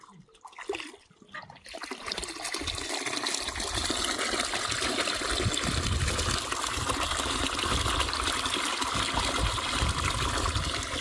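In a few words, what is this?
water trough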